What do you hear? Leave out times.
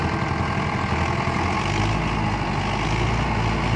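Mahindra Arjun 555 DI tractor's diesel engine running under load while driving an 8-foot Fieldking rotavator, its blades churning the soil.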